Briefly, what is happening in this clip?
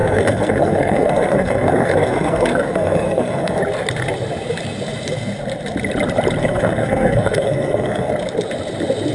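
Scuba regulator breathing heard underwater.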